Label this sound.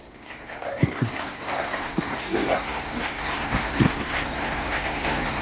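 applause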